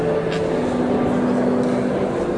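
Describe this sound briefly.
Organ playing slow sustained chords.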